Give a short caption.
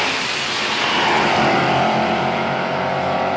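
Two street-race cars launching hard from the line and accelerating away at full throttle.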